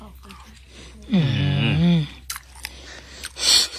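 A person eating soft durian flesh: wet mouth clicks of chewing throughout, a loud wordless vocal sound about a second in that rises and then wavers in pitch for about a second, and a short breathy hiss near the end.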